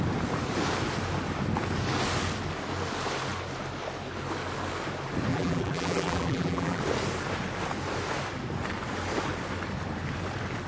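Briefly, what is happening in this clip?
Wind buffeting the microphone over the rush of water along a moving boat's hull, with a steady low engine drone beneath; the noise swells and eases in gusts.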